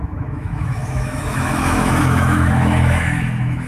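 A motor vehicle passing close by out of sight, its engine rising to a peak about two to three seconds in and then fading.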